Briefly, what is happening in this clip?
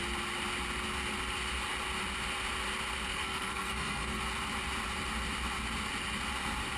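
Motorcycle engine at a steady cruising pace under heavy wind rush over the camera.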